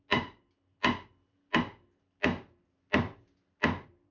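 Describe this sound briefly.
Hammer driving nails into a new frame in a wooden boat's hull.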